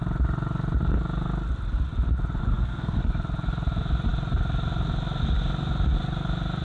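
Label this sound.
motorcycle engine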